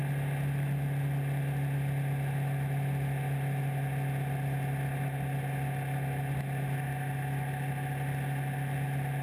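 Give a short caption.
Suzuki Hayabusa's inline-four engine running at road speed, with wind rushing over the camera.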